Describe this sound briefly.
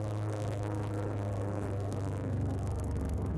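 Motorcycle engine running at a steady cruise, with wind noise over the bike.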